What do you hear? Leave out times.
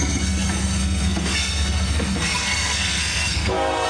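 Freight train rolling past at close range, with a steady low rumble and a high wheel squeal.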